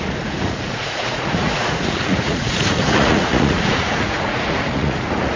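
Strong wind buffeting the microphone over small waves breaking and washing up a sand beach, the noise swelling briefly about halfway through.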